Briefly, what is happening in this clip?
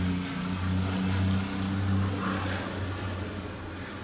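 Propeller airplane flying low on final approach to land.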